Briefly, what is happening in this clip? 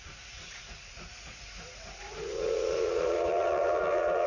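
Class C12 tank steam locomotive C12 66 pulling away from a station: steam hissing.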